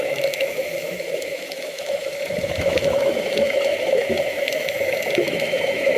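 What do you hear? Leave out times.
Water rushing and gurgling steadily, with a constant hum.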